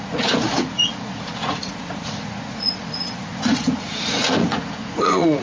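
A few knocks and bumps with some rustling from the webcam being handled close to the microphone. Near the end comes a short voice sound that falls in pitch.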